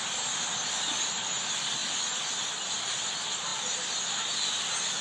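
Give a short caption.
A large flock of birds perched in bare trees, all chirping at once in a dense, steady chorus with no single call standing out.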